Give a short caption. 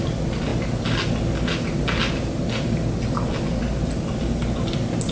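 Close-up crunching and chewing of cucumber pieces.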